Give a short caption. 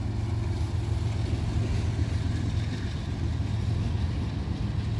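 Freight train's diesel locomotives sounding the horn in two blasts.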